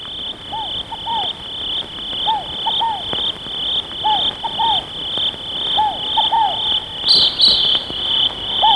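Night ambience of crickets chirping in a steady pulsing trill about twice a second, with frogs giving short calls in twos and threes about every second. A brief higher double chirp rises over them near the end.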